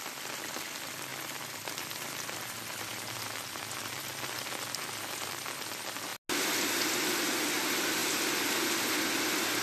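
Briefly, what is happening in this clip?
Heavy rain falling steadily, with muddy runoff water pouring over an earth bank in the first part.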